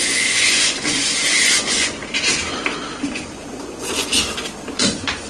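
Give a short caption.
Fingers rubbing and pressing an adhesive-backed plastic bed skin flat onto a 3D printer's taped heat bed, smoothing it down to work out air bubbles. A faint rubbing with a few small sharp clicks.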